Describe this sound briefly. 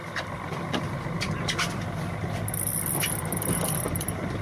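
Boat engine idling steadily, with scattered short clicks and knocks over it.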